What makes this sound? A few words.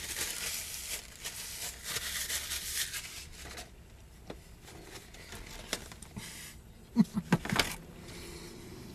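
paper wrapper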